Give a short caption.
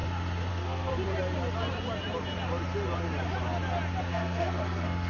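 Diesel engine of a DAF crane truck running steadily as a low drone while the crane lifts a car. Many voices of an onlooking crowd chatter over it.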